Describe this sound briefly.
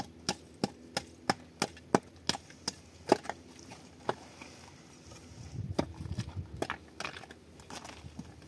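A tool striking wood.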